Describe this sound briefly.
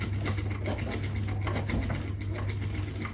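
Spinning wheel running steadily while plying yarn: a constant low hum with fast, fine mechanical ticking.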